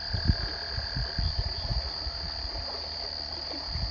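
A steady high-pitched drone of night insects, with scattered low rumbles of wind or handling on the microphone.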